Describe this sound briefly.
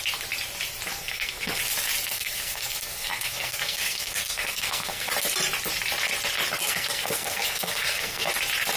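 Pieces of whiting sizzling and crackling as they fry in hot palm oil and vegetable oil in a pan: a steady hiss with constant small pops. A few sharper clicks come from a fork turning the fish against the pan.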